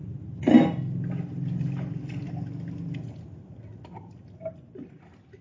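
Dishes being washed by hand with water: water sloshing, one loud metallic clank about half a second in, then scattered light clinks of steel utensils that fade out.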